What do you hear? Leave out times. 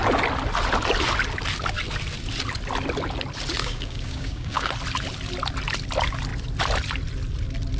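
Shallow muddy water splashing and sloshing as a large woven basket is pushed through it and lifted, with water trickling and draining out through the weave, in repeated irregular splashes.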